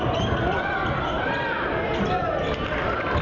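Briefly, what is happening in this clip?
Basketball game sound in a gym: a ball dribbling on a hardwood court among crowd chatter and shouting voices.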